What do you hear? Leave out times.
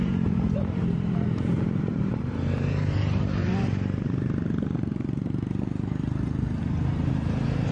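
A small engine running close by, a loud steady low drone that lasts the whole time.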